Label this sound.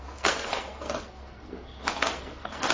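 plastic packaging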